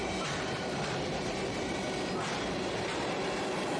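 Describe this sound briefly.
Freight train of loaded flatcars rolling past at close range: the steady, loud sound of steel wheels running over the rails, with a few faint high ringing tones over it.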